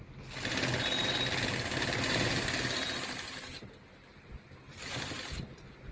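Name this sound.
sewing machine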